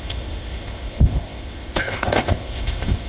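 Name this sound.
spatula and skillet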